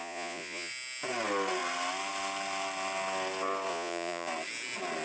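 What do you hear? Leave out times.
A small electric motor whirring.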